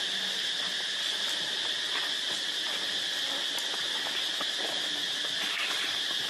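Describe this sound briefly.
Steady, high-pitched chorus of insects buzzing without a break.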